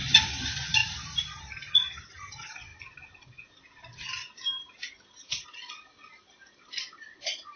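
Concrete hollow block being pressed and nudged into place on wet mortar: a scrape at the start, then scattered light knocks and gritty clicks. A low hum underneath stops about one and a half seconds in.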